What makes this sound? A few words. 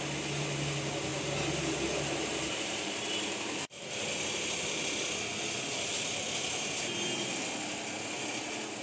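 boiling pot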